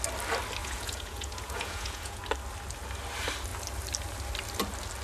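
Egg-coated chicken shami kebabs shallow-frying in hot oil in a pan: a steady sizzle and crackle with a few sharp spattering pops, the loudest near the end.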